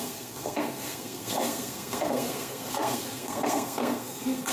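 Metal spoon scraping and knocking against a metal kadhai while stirring grated carrots in ghee, a stroke about every half to one second.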